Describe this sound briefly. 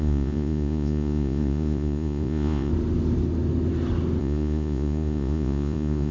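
Car interior noise while driving: a steady low rumble of engine and tyres on the road, heard from inside the cabin. A few sharp clicks stand out.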